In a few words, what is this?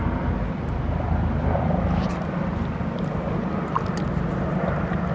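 engine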